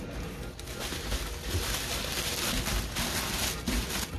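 Plastic liner and cardboard rustling as hands dig through a shipping box, with a few sharp knocks in the second half, the loudest two near the end.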